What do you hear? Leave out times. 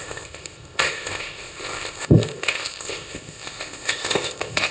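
Reformed gym chalk crushed and crumbled in the hands: a run of crisp, irregular crunches and crackles as the pieces break down into powder.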